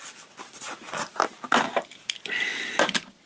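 Scattered clicks and taps and a brief rustle as a die-cast Matchbox toy fire truck and its plastic and cardboard packaging are handled, with two sharper snaps about one and a half and three seconds in.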